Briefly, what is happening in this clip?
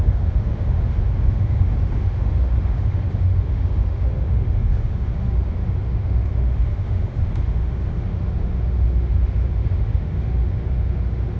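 Inside a double-decker bus on the upper deck: a steady low rumble of the bus's engine and road noise as it slows into a bus stop.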